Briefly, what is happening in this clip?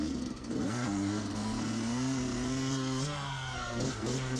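Motocross dirt bike engines revving hard, the pitch climbing and dropping again and again as the riders accelerate, shift and back off around the track.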